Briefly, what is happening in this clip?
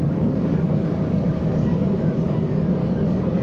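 Metro train 81-553.3 heard from inside the car as it pulls out of a station.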